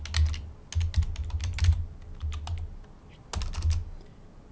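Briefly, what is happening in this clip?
Typing on a computer keyboard: quick runs of keystrokes in several bursts with short pauses, each run carrying a dull low thump.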